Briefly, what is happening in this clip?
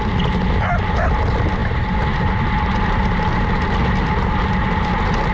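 Steady drone of a bicycle ride as picked up by the riding camera, a mix of tyre and wind noise with a constant high whine over it.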